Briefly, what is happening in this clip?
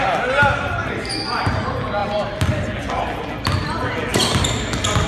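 Basketballs bouncing on a hardwood gym floor during a game, with short sharp thuds, among the overlapping voices of players and spectators in the echoing gym.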